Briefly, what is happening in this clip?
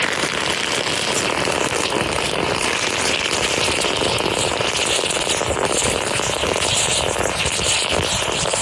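Aluminium moka pot on a wood fire, gurgling and sputtering as the coffee comes up into the upper chamber, mixed with the crackle of the burning wood.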